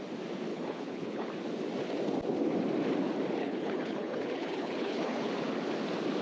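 Ocean surf: waves breaking and foamy water rushing up over the sand.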